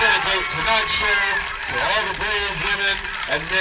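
Public-address announcer speaking over the stadium loudspeakers.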